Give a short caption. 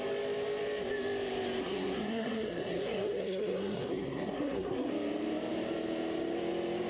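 Limited late model stock car's V8 engine heard from inside the cockpit at racing speed.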